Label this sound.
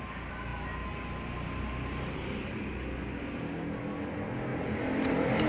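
vehicle engine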